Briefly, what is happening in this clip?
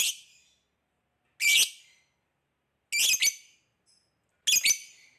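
Lovebird calling.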